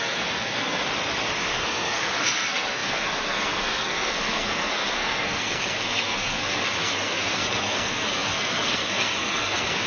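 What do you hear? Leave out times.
Steady whirring hiss of belt-driven twine-winding machines running in a cord workshop, unchanging in level.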